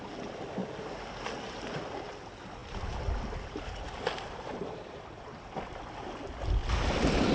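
Sea waves and surf washing, with a deep low rumble coming in about three seconds in and a louder surge of water near the end.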